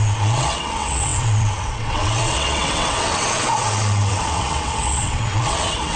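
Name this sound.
diesel engine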